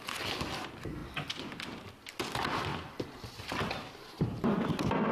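Large cardboard carton being torn open by hand: flaps pulled back with irregular scraping, tearing and crackling. It gets denser and louder about four seconds in.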